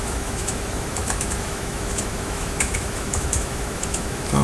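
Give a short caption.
Typing on a computer keyboard: irregular key clicks throughout, over a steady low hum.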